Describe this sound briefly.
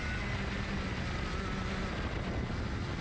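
Junior Rotax kart's 125 cc two-stroke engine running hard through a lap: its pitch climbs steadily along the straights and drops sharply several times as the kart brakes for corners.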